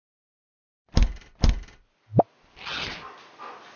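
Two heavy thumps about half a second apart, a short pop just after, then a soft hiss.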